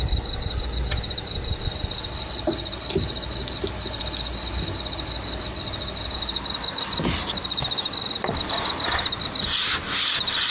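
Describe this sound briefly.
Crickets trilling steadily in a high, even pulse.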